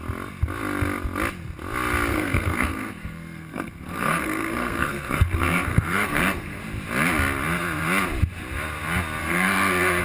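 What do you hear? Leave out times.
Suzuki dirt bike engine revving up and dropping off again and again as the bike is ridden around a dirt track, with scattered sharp knocks and clatter from the bumps.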